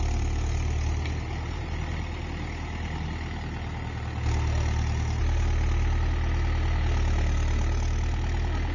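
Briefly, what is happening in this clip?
Mahindra 475 DI tractor's diesel engine running as it hauls a trolley loaded with soil.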